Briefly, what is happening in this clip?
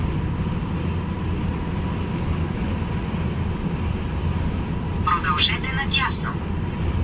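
Steady drone of a Renault Magnum truck's diesel engine and road noise, heard from inside the cab while cruising on the motorway, with a faint thin whine held at one pitch.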